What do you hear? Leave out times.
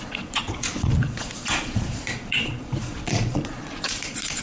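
Close-miked chewing and biting mouth sounds, with a few louder bites.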